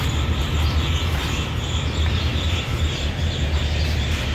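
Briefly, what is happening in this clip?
Outdoor ambience: a steady low rumble under many faint, small bird chirps.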